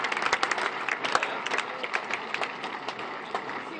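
Cricket crowd applauding the fall of a wicket: dense clapping from the stands that thins out and fades toward the end.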